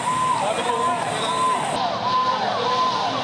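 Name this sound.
siren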